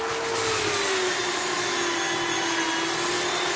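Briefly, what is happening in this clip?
A small handheld disc sander whining as it sands cured resin inside a wooden bathtub.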